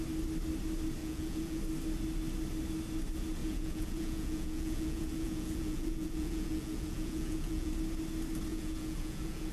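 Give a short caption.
Cabin noise of a taxiing airliner: a steady low rumble of the engines with a constant hum.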